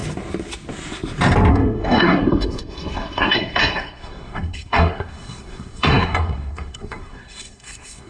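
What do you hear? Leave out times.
Irregular metal knocks, clanks and scrapes as a steel snow plow mounting bracket is worked into place against a pickup's frame and small hardware is handled, with a dozen or more separate knocks of varying loudness.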